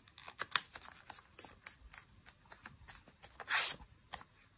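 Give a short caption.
A small square of origami paper being folded and creased by hand: soft crinkling and rustling in short, irregular bursts with sharper crackles.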